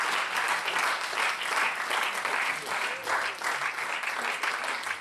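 Audience applauding: dense clapping that eases off slightly near the end.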